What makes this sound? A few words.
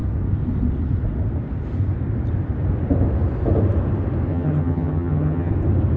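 wind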